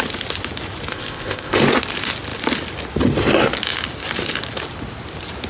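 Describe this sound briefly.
Blocks of gym chalk snapped and crushed by hand: sharp cracks at irregular intervals, with denser crumbly crunching in a few clusters as the pieces are squeezed and ground in the fists.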